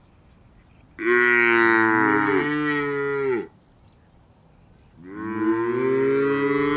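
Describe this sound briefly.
Cows mooing.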